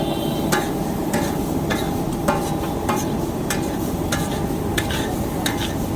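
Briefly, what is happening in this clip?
A metal spatula scraping and clacking on a large flat griddle as spicy onion-tomato masala for egg bhurji is stirred, chopped and pushed into a pile, over a steady sizzle of frying.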